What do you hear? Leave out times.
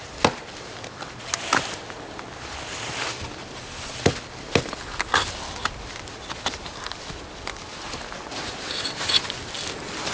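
Small axe chopping into the bark of a red cedar trunk in a series of sharp knocks.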